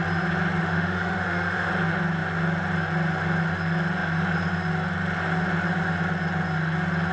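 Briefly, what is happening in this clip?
DJI Phantom quadcopter's electric motors and propellers in flight, a steady hum with a few fixed tones, picked up by a GoPro in a waterproof housing mounted on the drone.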